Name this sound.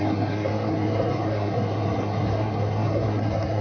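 diesel truck engine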